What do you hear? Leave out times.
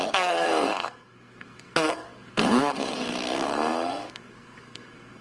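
T.J. Wisemen Remote Controlled Fart Machine No. 2 playing a series of recorded fart sounds through its speaker, about eight of them with short gaps between. Most are drawn out and waver in pitch, one is a rapid sputter, and the last is brief.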